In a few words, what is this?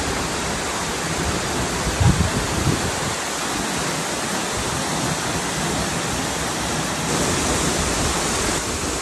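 waterfall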